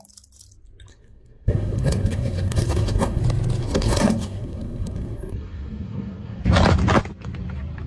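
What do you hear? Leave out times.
A car tyre rolling over and crushing objects one after another.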